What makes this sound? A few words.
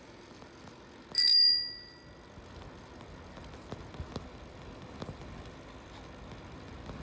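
bicycle bell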